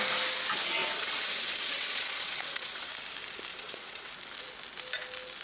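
An ortau pork sausage sizzling on a charcoal grill: a steady hiss with fine crackles that slowly fades toward the end, with a few faint clicks.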